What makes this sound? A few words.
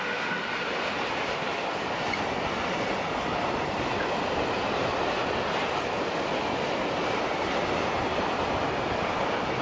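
train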